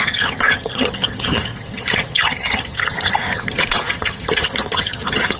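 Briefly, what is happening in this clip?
Close-miked chewing and biting of seafood-boil shellfish meat.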